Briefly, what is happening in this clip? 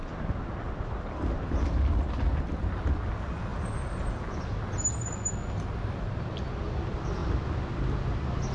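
Street and traffic noise heard from a moving bicycle: a steady rumble, with wind buffeting the microphone and scattered light ticks.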